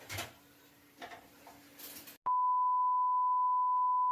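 A few light knocks and clatter, then about two and a half seconds in a loud, steady single-pitched beep cuts in abruptly and holds: the standard test tone that goes with colour bars.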